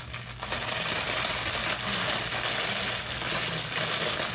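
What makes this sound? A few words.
plastic wrapper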